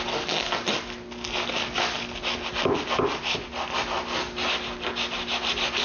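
A long kitchen knife sawing back and forth through a foil-wrapped bagel sandwich on a wooden cutting board: repeated rasping strokes of the blade through crinkling aluminium foil and bread.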